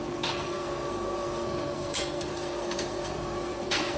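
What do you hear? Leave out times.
Steady industrial machinery hum made of several constant tones.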